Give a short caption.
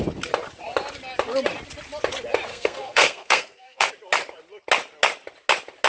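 Pistol shots fired in quick pairs and short strings as a shooter works through a practical shooting stage.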